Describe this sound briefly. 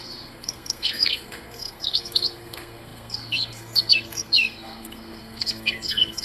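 Caged blue-headed robin (robin kepala biru) singing.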